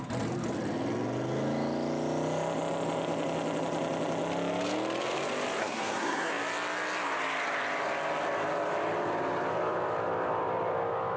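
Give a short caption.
Twin-turbocharged 4.6-litre two-valve V8 of a 2002 Mustang with twin PTE 6466 turbos, running loudly.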